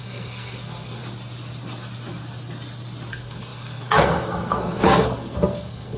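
Kitchen handling clunks: a sharp knock, a louder one about a second later, and a lighter knock just after, as things are handled with an oven mitt.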